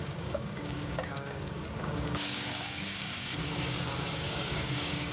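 Tomato pieces sizzling in hot oil in a saucepan while being stirred with a wooden spatula; the sizzle gets louder about two and a half seconds in.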